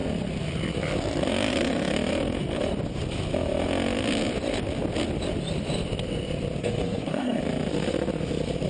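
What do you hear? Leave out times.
Dirt bike engine heard close from on board, revving up and falling back again and again as the rider accelerates and shuts off around the track.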